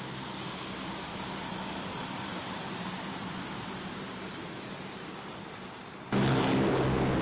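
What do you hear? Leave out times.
Four-engine C-130-type turboprop running, a steady propeller and engine drone with several steady tones.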